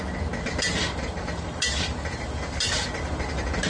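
Cooking utensil stirring soup in a pot, striking the pot with a sharp clink about once a second, four times, over a low steady hum.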